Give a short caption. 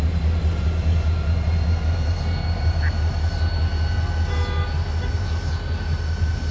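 Norfolk Southern diesel-electric locomotives passing close by, their engines running with a deep steady rumble.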